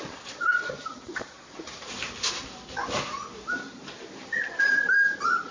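Border Collie puppies whimpering in short high squeaky whines as they play, a louder run of them near the end, with light scuffles and knocks between.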